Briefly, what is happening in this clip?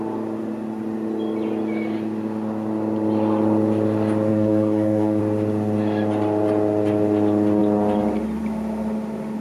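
Farm tractor engine running with a steady drone at constant pitch.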